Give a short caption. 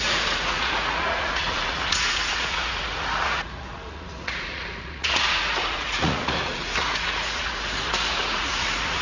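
Hockey game play.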